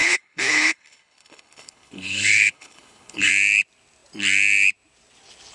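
Sean Mann Drakon drake-duck call blown by mouth: two short notes at the start, then after a pause three longer, buzzy notes with a high whistle in them, about a second apart. It imitates drake calls, used to lure wary ducks that shy away from hen mallard calls.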